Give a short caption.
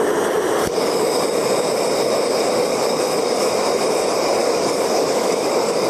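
Metal clinks and scrapes as a brass hose fitting is handled and threaded onto a Bernzomatic MAPP gas torch.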